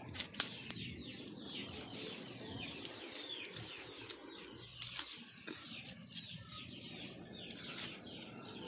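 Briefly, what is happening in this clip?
Backyard ambience: chickens clucking and small birds chirping, with rustling of leaves and sharp knocks from the phone being handled as it brushes through the plants.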